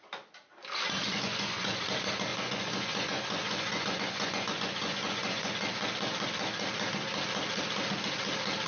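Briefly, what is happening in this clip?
1908 NSU motorcycle's single-cylinder engine: two light clicks.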